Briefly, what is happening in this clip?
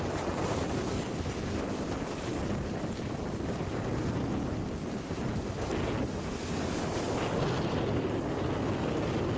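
Sea water splashing against shore rocks with wind on the microphone, a steady rushing noise.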